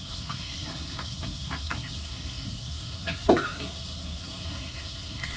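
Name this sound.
cricket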